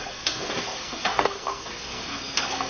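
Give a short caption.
Diced zucchini and yellow squash sizzling in a skillet while a silicone spatula stirs them, the spatula scraping and clicking against the pan now and then.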